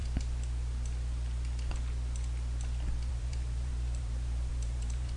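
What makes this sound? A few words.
computer mouse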